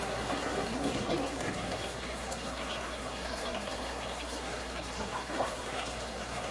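Steady trickling of aquarium water, with many small drips and splashes over a low steady hum.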